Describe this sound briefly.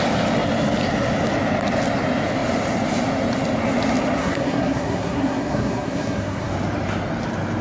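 Road traffic on a busy highway: a steady hum of passing vehicles.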